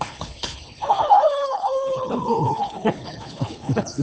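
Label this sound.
rooster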